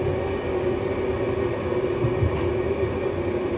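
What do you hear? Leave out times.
Passenger train carriage running at speed, heard from inside the last car: a steady rumble of wheels on rail with a constant hum over it.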